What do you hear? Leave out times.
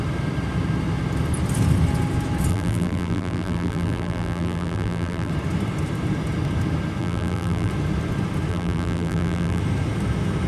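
Mercedes-Benz Citaro C2 LE Ü city bus with its OM 936 six-cylinder turbo diesel running, a steady rough, rattling rumble.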